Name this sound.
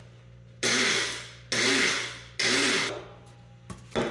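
blender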